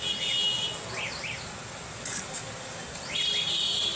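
Small birds chirping in short rising-and-falling calls. A high, steady tone sounds at the start and again near the end.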